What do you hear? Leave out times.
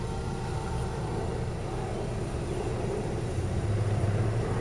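Steady low vehicle hum heard from inside a vehicle.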